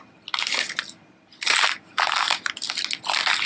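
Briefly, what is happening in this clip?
Thin clear plastic packaging crinkling and rustling in the hands in irregular bursts, as a carded necklace is handled and unwrapped.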